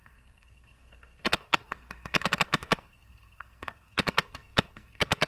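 Paintball marker firing in quick strings of sharp shots, several bursts of two to eight shots starting about a second in.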